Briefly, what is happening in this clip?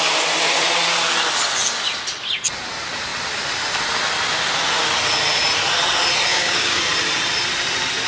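Homemade quadcopter's four electric motors and propellers running, a steady dense whirring buzz as it lifts off and hovers.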